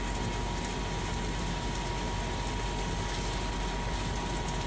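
Shrimp and garlic frying in a pan: a steady sizzle, with a faint steady high tone alongside.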